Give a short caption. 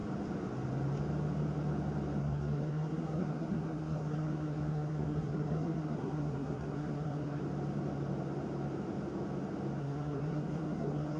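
Engine drone of a Nissan Fuga 350GT's 3.5-litre V6 with an aftermarket quad-outlet exhaust, heard from inside the cabin while driving, over steady tyre and road noise.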